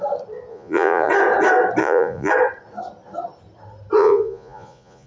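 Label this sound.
dog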